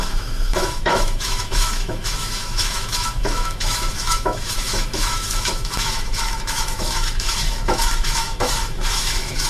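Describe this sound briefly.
Dried red chillies being stirred and dry-roasted in a dry non-stick frying pan with a silicone spatula: the pods rattle and tap against the pan in a run of light clicks.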